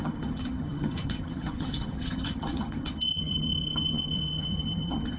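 Plastic food packaging rustling and crinkling in the hands. About three seconds in, a single bright bell-like ding rings out and slowly fades.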